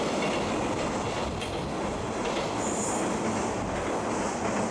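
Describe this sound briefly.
A freight train's container flat wagons roll past over a girder bridge: a steady rumble and clatter of wheels on the rails.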